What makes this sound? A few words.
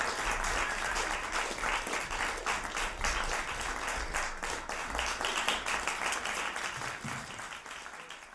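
applause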